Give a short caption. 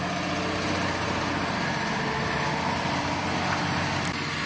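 Diesel engine of a large tracked hydraulic excavator working steadily, its pitch shifting as the arm and grapple move. A few sharp knocks and cracks come from debris and wood being broken up by the demolition grapple.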